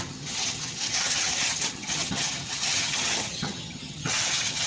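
Plastic bubble wrap crinkling and rustling in irregular bursts as a packed part is handled and unwrapped.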